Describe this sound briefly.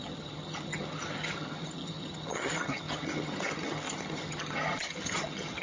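Close-miked chewing of a mouthful of pressed pork slices (pyeonyuk), with irregular wet mouth clicks and smacks.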